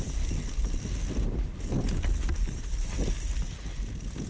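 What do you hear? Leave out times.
Mountain bike descending a dry dirt trail: tyres rumbling over the ground with steady wind buffeting the microphone, and the bike rattling and knocking sharply over bumps.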